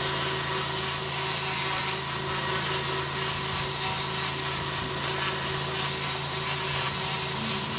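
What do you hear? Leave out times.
High-pressure jet wash from a twin-headed rotating turbo lance blasting moss and dirt off concrete block paving: a loud, steady hiss of water on the blocks over a constant machine hum.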